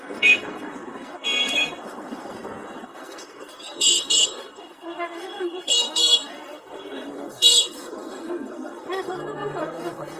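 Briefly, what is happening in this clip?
Short, high-pitched vehicle horn toots, about eight of them, some in quick pairs, over a steady murmur of people talking.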